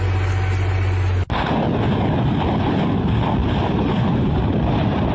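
A heavy vehicle engine's steady low drone, cut off abruptly about a second in by a loud, continuous rumble of a rocket launch that runs on for several seconds.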